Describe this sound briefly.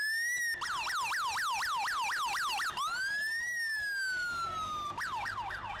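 Police motorcycle siren sounding loudly and switching modes.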